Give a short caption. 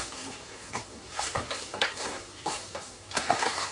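A spoon stirring thick cottage-cheese and rice-flour batter in a plastic bowl, making irregular scraping and knocking strokes against the bowl.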